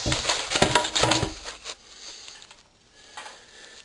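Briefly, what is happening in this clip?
Handling noise as the camera is moved and set down.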